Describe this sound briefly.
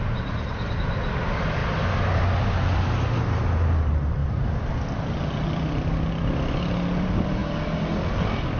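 Street traffic: cars and trucks running and passing by, with a steady low engine hum throughout.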